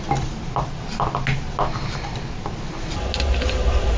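Metal kitchen tongs clicking against a glass bowl and glass jars as sliced radish is laid into the jars: light, irregular clicks, closer together in the first two seconds and again near the end.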